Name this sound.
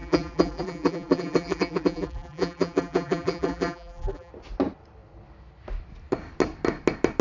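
hammer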